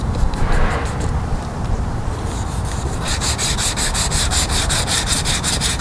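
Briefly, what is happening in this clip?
Charcoal stick scratching on drawing paper while shading.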